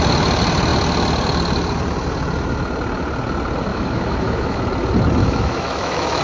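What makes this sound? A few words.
truck engine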